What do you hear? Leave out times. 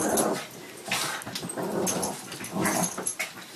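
Two Boston terriers play-fighting and growling.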